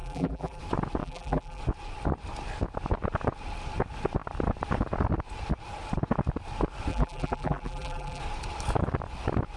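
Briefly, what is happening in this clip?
Heavy wind buffeting on an action camera's microphone as a road bike descends at speed, an irregular rumbling rush with a thin steady tone running underneath.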